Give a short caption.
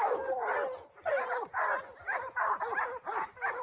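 Several Plott hounds barking treed, their chop barks overlapping in a constant rapid chorus: the sign that the bear is up the tree above them.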